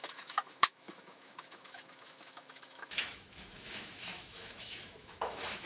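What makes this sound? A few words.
vinyl film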